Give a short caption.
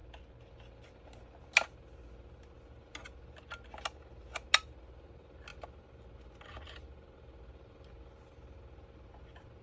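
Scattered light clicks, taps and scrapes of a metal pry tool against the router's plastic housing and circuit board as the casing is handled and worked open.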